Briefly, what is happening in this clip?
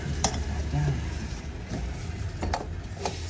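Scattered light clicks, taps and scrapes of hands and tools working loose parts around the top of a car engine, over a steady low rumble.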